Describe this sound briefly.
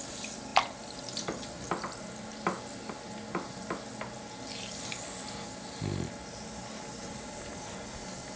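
Bath bomb fizzing in a basin of water, a faint steady hiss.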